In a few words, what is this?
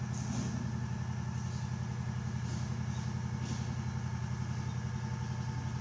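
motor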